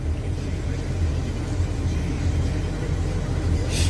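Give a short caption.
Steady low road rumble heard inside a moving vehicle's cabin.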